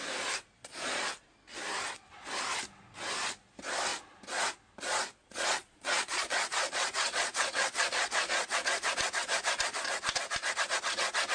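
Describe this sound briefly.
Blade sawing through insulation foam, a dry rasping stroke back and forth.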